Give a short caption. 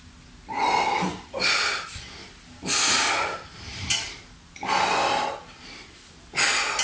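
A man breathing hard and forcefully from exertion, in time with the reps of a seated core exercise.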